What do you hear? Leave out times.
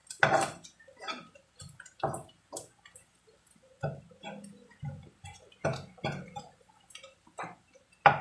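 Spatula stirring shrimp in a non-stick wok.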